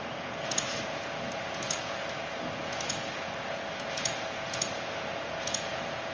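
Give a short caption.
Computer mouse buttons clicking: short, sharp clicks at irregular intervals, often in quick pairs. A faint steady hum runs underneath.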